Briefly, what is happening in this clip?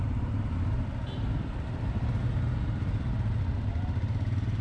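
Royal Enfield Himalayan 411cc single-cylinder motorcycle engine running steadily while riding, with other motorcycles close ahead.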